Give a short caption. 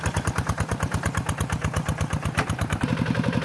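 Single-cylinder diesel engine of a two-wheel hand tractor chugging steadily as its cage wheels work through a muddy rice paddy.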